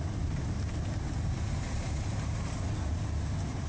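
Steady noise inside a moving car's cabin: a low rumble of engine and tyres on the road, with an even hiss over it.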